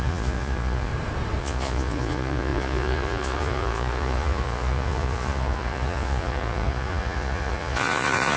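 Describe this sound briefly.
Jet fighter engines running on an airfield, in several abruptly cut segments. A low rumble comes first.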